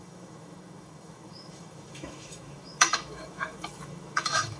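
Steel spatula clinking and scraping against a flat nonstick pan as it is worked under frying tikkis to turn them. It starts about three seconds in with one sharp clink, the loudest sound, followed by a few lighter taps and scrapes.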